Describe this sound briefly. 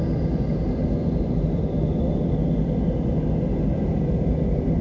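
Steady roar of rushing river water.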